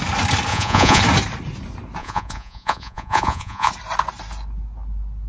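Crinkly plastic packaging rustling for about a second and a half, then several sharp clicks and taps as a plastic sandwich pack is handled, the loudest a little past the middle.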